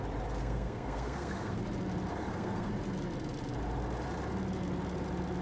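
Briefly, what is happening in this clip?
A KhTZ T-150K tractor's YaMZ-236 V6 diesel engine running at idle.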